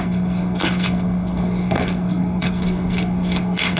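A deck of oracle cards being shuffled by hand in short, scattered riffles about a second apart, ending in a louder sharp slap as a card is laid down on the table. A faint steady low hum runs underneath.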